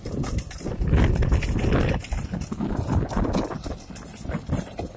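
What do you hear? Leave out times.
Tractor-mounted rotary tiller churning dry soil.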